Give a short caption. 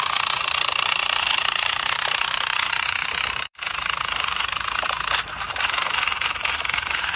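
Small electric motor and plastic gearbox of a toy RC truck whirring and buzzing.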